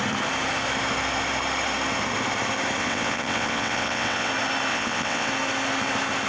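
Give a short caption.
Electric hand mixer running steadily on its lowest speed, its beaters churning cake batter to break up lumps of flour.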